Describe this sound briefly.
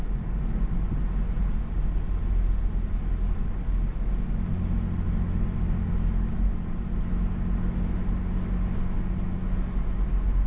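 Inside the cabin of a Mazda3 Turbo cruising: a steady low engine and road rumble.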